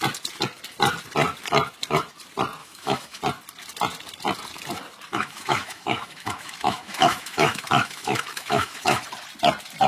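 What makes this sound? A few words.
pig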